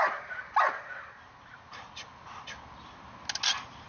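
German Shepherd Dog barking at the helper in the hide, the bark-and-hold at the end of a blind search. Two sharp barks come near the start, then a pause of about three seconds, and the barking resumes at the end.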